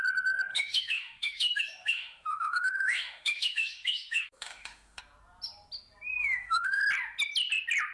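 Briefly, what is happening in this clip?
White-rumped shama (murai batu) singing.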